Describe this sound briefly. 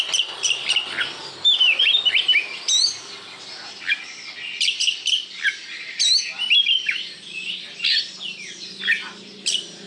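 Oriental magpie-robin (kacer) singing vigorously: a stream of loud, sharp chirps, rapid-fire trilled bursts (the 'tembakan' shots) and short whistles in quick succession.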